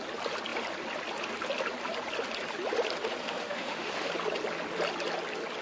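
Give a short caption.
Flowing water, a steady babbling and trickling like a stream running over rocks.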